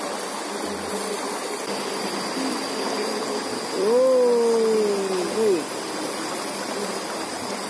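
Shallow river rushing steadily over boulders and rocks. About halfway through, a loud drawn-out tone that falls slightly in pitch sounds for under two seconds, followed by a brief second one.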